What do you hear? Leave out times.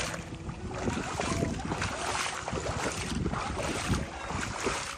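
Water sloshing and splashing as a person wades thigh-deep through shallow floodwater, a surge with each stride, while towing a small boat. Wind buffets the microphone.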